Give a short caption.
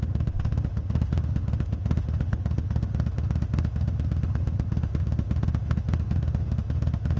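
Indian FTR motorcycle's V-twin engine running at a fairly steady speed.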